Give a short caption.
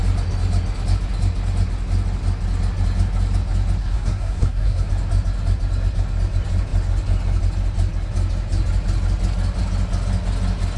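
Dodge 440 cubic-inch big-block V8 of a 1969 Charger R/T idling steadily, a deep, even low rumble with no revs.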